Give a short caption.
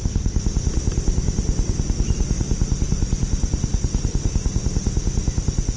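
Steady high-pitched insect chorus over a fast, even low pulsing.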